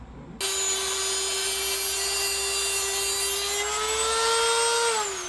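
Handheld rotary tool grinding into a wood screw held in pliers: a steady high motor whine with a harsh grinding hiss, starting suddenly. Near the end the whine climbs a little, then the tool is switched off and winds down with a falling whine.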